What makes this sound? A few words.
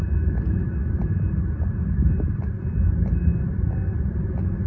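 flue pipe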